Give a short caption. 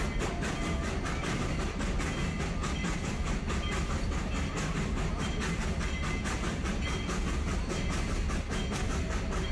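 Narrow-gauge steam train running along the track, heard from an open passenger car: a steady clatter of wheels on rails over a low rumble, with the hiss of the steam locomotive.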